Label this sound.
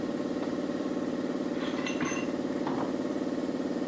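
impact wrench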